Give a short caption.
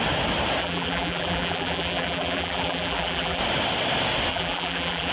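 Ocean surf washing in over a flat sand beach: a steady rush of water with no single wave standing out.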